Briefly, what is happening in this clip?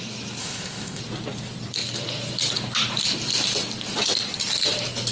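Room sound of people moving about and handling small objects: scattered light clicks and rustles over a steady low hum.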